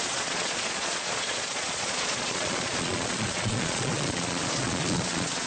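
Hail and heavy rain hitting a wooden deck and a metal barbecue lid, a dense steady hiss. A low rumble rises under it about three seconds in and fades about two seconds later.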